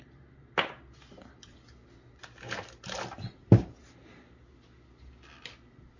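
Plastic action-figure packaging and figure being handled: a few scattered clicks and rustles, with the sharpest knock about three and a half seconds in.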